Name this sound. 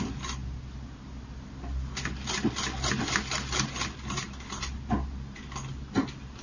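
sewing machine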